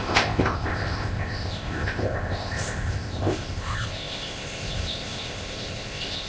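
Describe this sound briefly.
Room ambience: a low steady hum with scattered small clicks and rustles.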